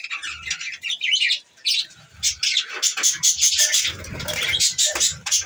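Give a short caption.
A flock of budgerigars chirping and chattering.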